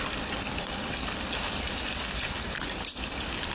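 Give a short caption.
Wild boar eating scattered maize: faint crunching and rooting clicks over a steady hiss.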